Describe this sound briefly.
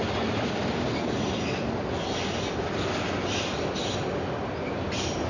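Railway cars rolling past with a steady loud rumble.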